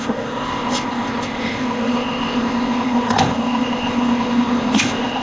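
Cooling fan and power supply of a homebuilt LDMOS HF linear amplifier running with a steady hum, slowly growing a little louder as the amplifier is brought up to full power. Two sharp clicks come about a second and a half apart.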